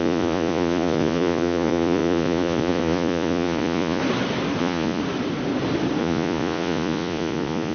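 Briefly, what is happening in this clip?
Steady rush of wind and open sea around a sailing yacht under way, with wind buffeting the microphone.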